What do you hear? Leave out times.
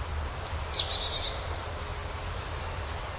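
Small songbirds singing faintly in woodland: a quick trill of repeated high notes.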